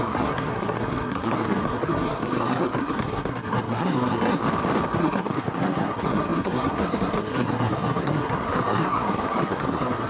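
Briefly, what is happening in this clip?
Yamaha Fazer 250's single-cylinder engine running steadily at highway cruising speed, mixed with wind rushing past the microphone.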